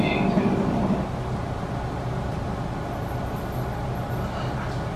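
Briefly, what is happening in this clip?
Inside a New Flyer Xcelsior XD40 diesel city bus: the engine and drivetrain run over a steady road rumble.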